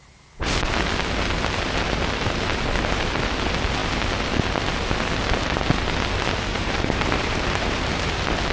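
Hiss and crackle of an old film soundtrack, with scattered clicks and pops; it starts suddenly just under a second in with a sharp click.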